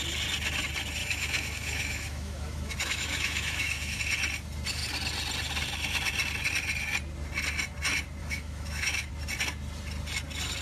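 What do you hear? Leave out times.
Wood lathe running with a steady motor hum while a turning tool is pressed into the spinning log, scraping and shaving the wood.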